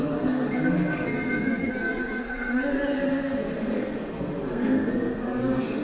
cologne, museum ludwig, media works - cologne, museum ludwig, kutlug Ataman - media installation
media works at the contemporary art museum ludwig in cologne